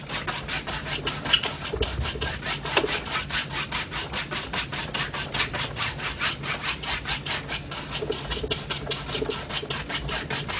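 A 2-inch paint brush scrubbing back and forth on a stretched primed canvas, blending oil paint in rapid even strokes, about four strokes a second.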